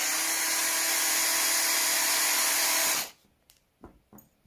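Battery drill's motor driving a rivet adapter: it spins up and runs at a steady whine for about three seconds, then stops sharply. A few light clicks follow.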